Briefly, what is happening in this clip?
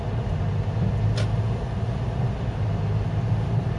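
Steady low rumble of a car's engine and tyres heard from inside the cabin while driving on snow-covered streets, with a couple of brief faint clicks.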